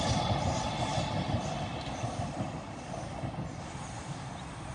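Southern electric multiple-unit passenger train running along the line, its wheel and motor noise fading steadily as it draws away.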